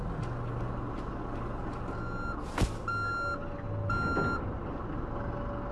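JCB mini excavator's diesel engine running steadily, its note dropping just at the start. A reversing-type alarm beeps three times about a second apart near the middle, with a single sharp knock just before the second beep.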